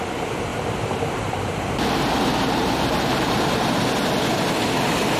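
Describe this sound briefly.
Steady rushing of a flood-swollen river.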